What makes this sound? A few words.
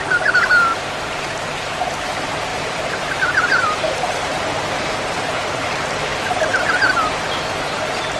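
stream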